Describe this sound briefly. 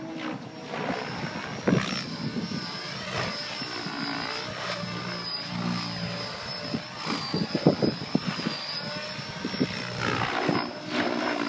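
Mikado Logo XXtreme 800 electric radio-controlled helicopter flying aerobatics, its rotor blades whooshing over a steady high whine from the drivetrain.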